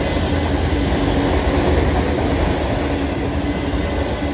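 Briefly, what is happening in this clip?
Union Pacific manifest freight train's autorack cars rolling past at speed: a continuous heavy rumble of wheels on rail, with a steady low hum running under it.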